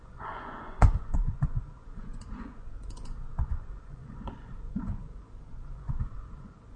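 Computer mouse and keyboard clicks, scattered and irregular, the loudest about half a second in.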